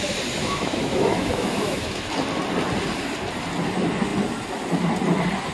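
Steady rushing noise of a Tokaido Shinkansen train at the platform, with a faint low hum in the second half.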